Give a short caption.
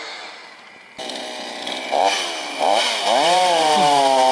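Two-stroke chainsaw running under load, its engine note rising and dipping through two long cuts, with shorter revs before them.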